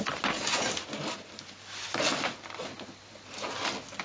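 Old 1960s–70s house building wire being twisted and handled, its stiff insulation making irregular scraping, rustling and clicking noises in short bursts.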